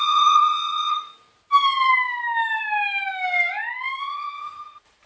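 A siren wail: a high tone rises and holds, breaks off briefly about a second in, then slides slowly down and rises again before cutting off about four and a half seconds in.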